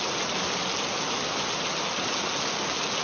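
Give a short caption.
Steady rain falling, an even, unbroken hiss with faint ticks of individual drops.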